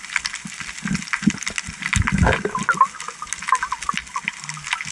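Underwater reef ambience picked up by a camera below the surface: faint scattered sharp clicks and crackles, with a brief cluster of low sounds a little over two seconds in and a short low tone near the end.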